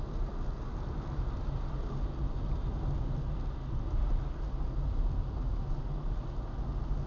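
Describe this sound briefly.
Car driving on a wet road, heard from inside the cabin: a steady low rumble of engine and road noise.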